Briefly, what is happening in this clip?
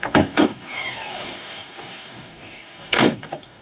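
Wooden RV cabinet doors being opened and shut.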